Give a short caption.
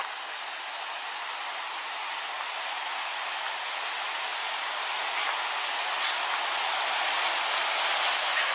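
Mountain creek waterfall rushing over rocks in a gorge.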